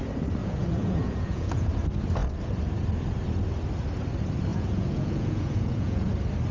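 Steady low rumble of a motor vehicle, with a few sharp clicks about one and a half, two and a half and six and a half seconds in.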